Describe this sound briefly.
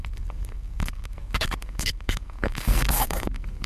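Irregular crackling clicks with a few short, scratchy bursts of noise, over a low hum.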